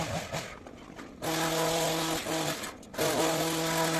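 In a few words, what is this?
hedge trimmer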